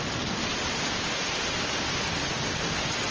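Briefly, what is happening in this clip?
Steady rain hissing through a thunderstorm, with low thunder rumbling.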